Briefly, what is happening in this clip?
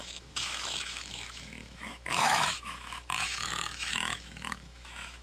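Lion cubs growling at each other in irregular bursts as they play-fight.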